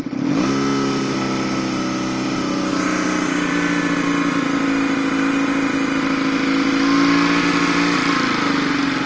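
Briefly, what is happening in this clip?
AJS NAC 125cc motorcycle engine cold-started.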